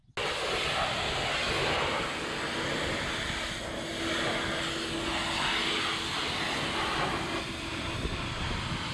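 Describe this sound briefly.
Pressure washer running, its high-pressure jet spraying water against a tractor tyre and mudguard.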